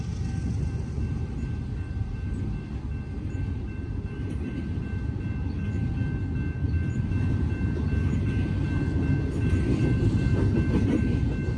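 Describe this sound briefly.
Double-stack intermodal train's container-laden well cars rolling past, a steady heavy rumble of steel wheels on rail, with a thin steady high ring over it.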